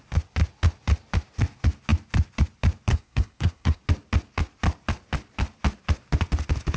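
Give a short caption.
Hands striking a person's back in rapid percussive massage (tapotement).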